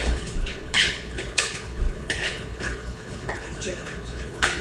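Irregular sharp knocks and clicks of kitchen utensils, roughly a second apart: a knife cutting cooked chicken on a plastic cutting board and a spoon stirring in a plastic mixing bowl.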